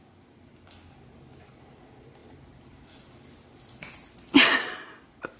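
A cat lets out one short meow about four and a half seconds in, followed by a few light clicks of its metal collar tag as it plays with a small toy.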